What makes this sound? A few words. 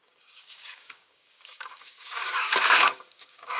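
handling noise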